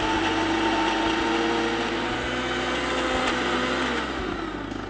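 Electric mixer grinder with a small stainless steel jar running at speed, blending a thick beetroot and chickpea hummus paste. It runs steadily, then is switched off about four seconds in and winds down.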